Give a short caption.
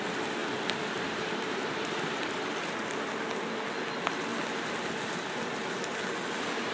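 Steady hiss of bicycle tyres rolling on a wet road, with a few sharp clicks.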